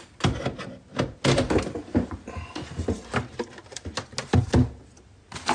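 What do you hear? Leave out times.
Irregular clicks, knocks and light rattles of hands handling plastic plugs, a plug-in power meter and cables on a desk.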